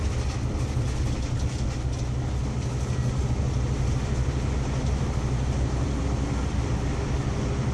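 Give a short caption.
Scania OmniCity single-deck bus heard from inside the passenger saloon while it drives: a steady low engine drone under road and cabin noise, with scattered small clicks and rattles.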